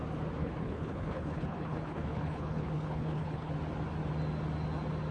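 Steady low mechanical hum over a constant traffic-like rumble: the ambient din of the aerial tram station.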